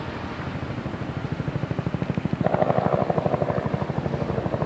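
Helicopter flying by, its rotor beating in a rapid, even pulse. The beat grows louder a little past halfway and cuts off abruptly at the end.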